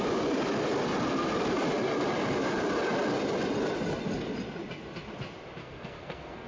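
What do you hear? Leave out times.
Passenger coaches of a long train rolling past, their wheels clattering over the rails.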